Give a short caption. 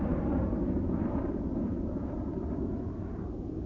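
Navy helicopter flying overhead: a heavy, rumbling rotor and engine noise that fades steadily as it moves off.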